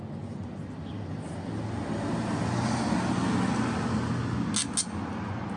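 A motor vehicle going by, its noise swelling and easing off with a low hum underneath. Two sharp clicks come near the end.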